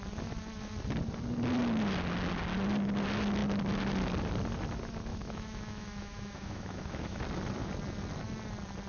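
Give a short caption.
Walkera QR X350 quadcopter's brushless motors and propellers buzzing in flight, heard from its onboard camera. The pitch wavers up and down as the throttle changes, with several loud rushes of wind over the microphone.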